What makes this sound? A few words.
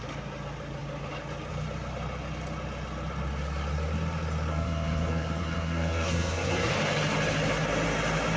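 forklift engine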